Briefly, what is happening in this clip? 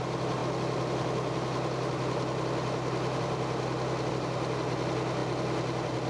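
Caterpillar 3126B six-cylinder diesel idling steadily, with a faint steady whine above the engine note, running smoothly with its new injection actuation pressure control valve fitted.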